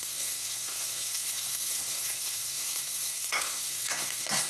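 Sliced onion and shredded salted cod sizzling in hot oil in a wok, a steady frying hiss. Near the end come a few sharp clicks and knocks as a spatula starts working the wok.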